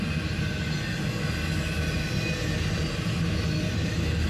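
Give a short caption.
Intermodal freight train of highway trailers on flatcars rolling past: a steady rumble of steel wheels on the rails.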